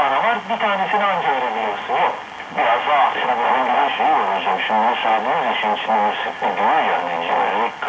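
Continuous talk from TRT 1 Radyo Bir, a Turkish station on 954 kHz mediumwave, played through the speaker of a Sony ICF-SW7600GR portable receiver. It is long-distance AM reception: narrow, thin-sounding audio with faint hiss behind the voice.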